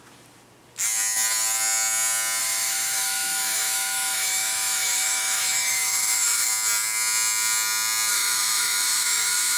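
Small Wahl hair clipper switched on about a second in, then buzzing steadily while it is run over the hair at the nape of the neck. A few light handling clicks come just before it starts.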